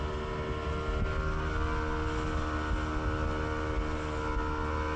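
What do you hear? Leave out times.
A small motorboat's engine running steadily under way, with a constant droning hum over the rush of water and wind.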